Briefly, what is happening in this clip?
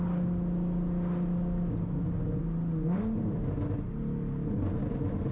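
Nissan 370Z's 3.7-litre VQ V6 through a titanium Tomei cat-back exhaust while driving.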